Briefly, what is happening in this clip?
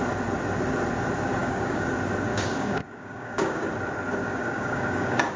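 Steady hum of furnace-room machinery carrying several constant tones; the level drops sharply several times and builds back up after each drop.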